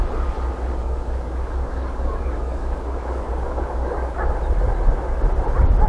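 2M62U two-section diesel locomotive's two-stroke diesel engines running under load as it hauls a freight train, a low, steady engine rumble that grows louder over the last two seconds as it draws closer.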